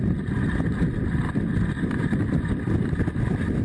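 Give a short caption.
Adventure motorcycle engine running on the move, with wind rushing over the on-board microphone; the level rises and falls a little along the way.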